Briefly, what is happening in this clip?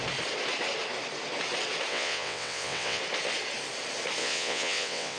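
Container freight train climbing a steep grade, its wagons rolling past close by with a steady, rhythmic clickety-clack of wheels over the rails. It is loudest.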